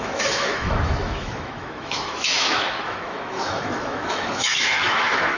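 Ice hockey skate blades scraping and carving on the ice in several sharp swishes, the loudest a little under two and a half seconds in and near the end, with a dull low thud just after half a second in.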